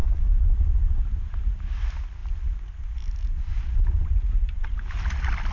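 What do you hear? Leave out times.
Wind buffeting the microphone with a steady low rumble, over choppy water lapping and splashing around a kayak.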